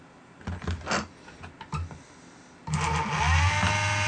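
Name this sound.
flywheel motor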